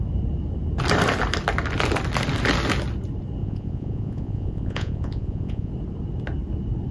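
Plastic bag of chocolate chips crinkling as it is handled, for about two seconds starting half a second in. A few faint clicks follow.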